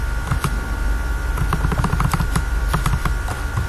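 Computer keyboard being typed on: irregular key clicks as text is deleted with backspace and retyped, with a quick run of taps about two seconds in. A steady hum sits underneath.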